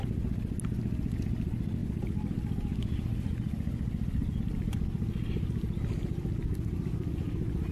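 A steady low rumble, like a small engine running, with a few faint clicks over it.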